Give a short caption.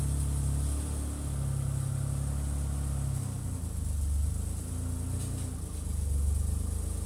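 BMW E30 coupé's 3.5-litre M30B35 straight-six engine being driven hard in a race, its note rising and falling again and again as the driver goes on and off the throttle and through the gears.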